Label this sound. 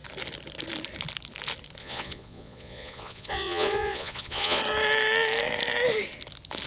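plastic bag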